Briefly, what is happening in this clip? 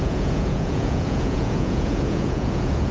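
Mountain creek rushing through a narrow rock gorge: a loud, steady wash of water noise that stays unchanged throughout.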